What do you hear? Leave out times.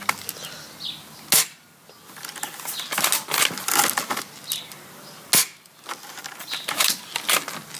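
Airsoft pistol firing single shots at a laptop screen.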